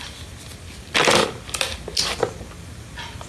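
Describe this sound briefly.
Clear plastic packaging crinkling and rustling in scattered bouts, with a few sharp ticks, as hands handle a coiled HDMI cable lying on it.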